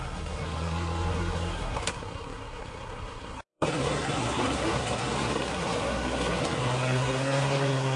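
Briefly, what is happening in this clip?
Valtra forestry tractor's diesel engine working as it hauls a loaded log trailer through deep mud.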